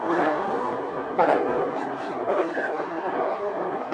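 JR East E233-1000 series electric train heard from inside a motor car, running along with a steady rumble of wheels on rail, and a few clacks over rail joints about a second apart.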